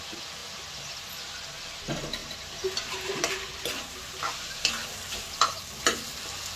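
Mashed potatoes and tomato masala sizzling gently in a metal wok, then a spatula stirring and scraping them through the pan from about two seconds in, knocking sharply against the wok several times.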